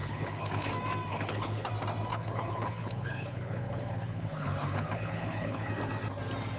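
The diesel engine of heavy earthmoving machinery runs steadily under load, its note shifting about halfway through. Scattered metallic clanks and squeaks sit over it.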